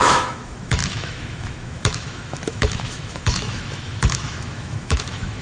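A basketball being bounced slowly, about eight single bounces at uneven intervals of roughly a second, each a sharp slap with a low thud.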